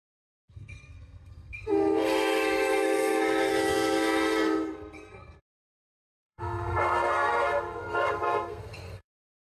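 Nathan K5LA five-chime horn on an Amtrak Budd Metroliner cab car, sounded twice: a chord of several steady notes held about three seconds, then another of about two and a half seconds. The low rumble of the moving train runs underneath.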